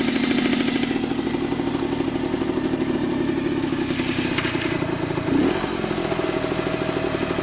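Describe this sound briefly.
Honda NSR50's small two-stroke single-cylinder engine idling, blipped with the throttle several times.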